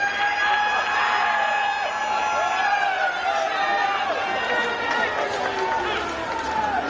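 Brass band and massed voices of a university cheering section holding one long note that sags slightly in pitch, with shorter shouted calls dipping in and out around it.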